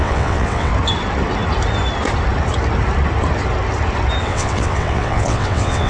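Tennis ball struck by a racket: one sharp loud hit about two seconds in, then a fainter hit about three seconds later, over a steady low rumble.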